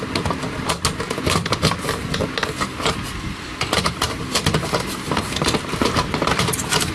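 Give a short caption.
Plastic casing and circuit board of a Seaward Europa Plus PAT tester being handled during reassembly: many scattered light clicks and knocks of hard plastic, over a steady low background rumble.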